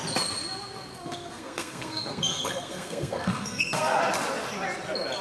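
Badminton rally: rackets striking the shuttlecock with sharp cracks every second or so, and sneakers squeaking in short high chirps on the wooden gym floor, with the echo of a large hall.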